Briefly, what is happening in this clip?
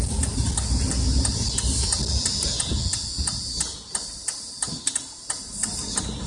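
Car interior while driving on a wet road: steady engine and tyre rumble with road hiss.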